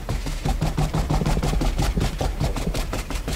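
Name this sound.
paper towel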